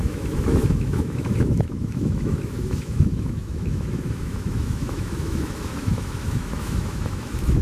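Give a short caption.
Wind buffeting the camera microphone outdoors: a low, uneven, gusting rumble.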